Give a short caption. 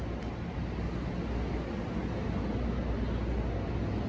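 NJ Transit multilevel passenger coaches rolling past the platform as the train departs and picks up speed: a steady rumble of wheels on rail with a low hum, growing slightly louder across the stretch, with a few faint clicks.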